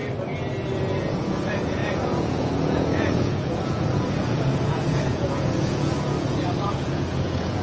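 Steady low engine rumble that grows a little louder about a second in, with indistinct voices chattering underneath.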